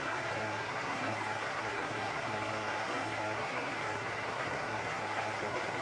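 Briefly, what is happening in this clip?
KiHa 11 diesel railcars idling at standstill: a steady engine hum with a low pulsing throb. A few brief sharp clicks.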